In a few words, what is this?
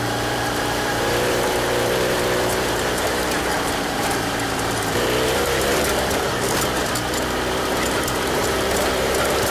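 motorcycle engine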